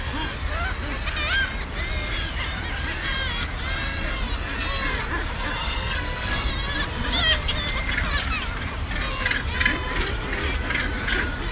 East Riding of Yorkshire, UK - Kittiwakes ... mostly ...
Kittiwakes ... mostly ... kittiwakes calling around their nesting ledges at RSPB Bempton Cliffs ... bird calls from ... guillemot ... razorbill ... gannets ... lavalier mics on a T bar fastened to a fishing net landing pole ... some wind blast and background noise ...